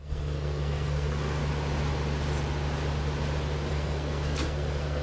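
Steady whir and low hum of a fan-driven machine, with one short click about four and a half seconds in.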